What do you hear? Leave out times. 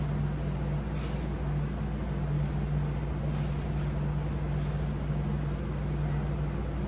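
Steady mechanical hum with a low drone, typical of a window air conditioner running.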